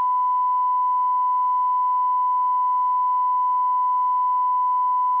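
Steady 1 kHz broadcast line-up tone: one pure, unwavering beep held at constant level.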